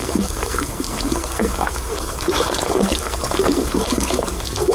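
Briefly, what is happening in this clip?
Water splashing and trickling: many small irregular splashes and drips over a steady wash.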